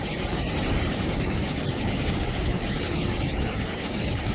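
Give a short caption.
Freight train of open wagons running through floodwater that covers the track, its wheels throwing up a steady, loud rush of spray.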